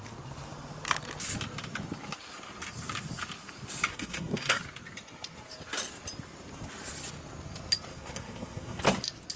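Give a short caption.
Clinking, clattering and rattling of veterinary kit being handled: a metal box, a plastic toolbox and syringes knocked and sorted.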